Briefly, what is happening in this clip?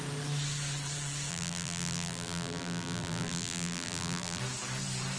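HiKOKI FAW110 pressure washer running: a steady motor hum under the hiss of the water jet blasting a work glove on a stainless steel sink top. The hiss swells and eases several times as the spray moves over the glove.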